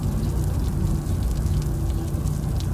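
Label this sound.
frying egg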